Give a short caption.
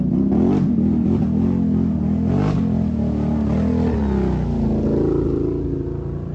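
ATV engines revving as the quads drive through deep muddy water.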